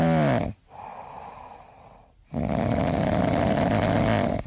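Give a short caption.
A sleeping cat snoring.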